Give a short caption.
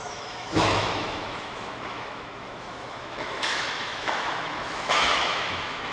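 Ice hockey play: four sharp knocks of puck and sticks against the boards and ice.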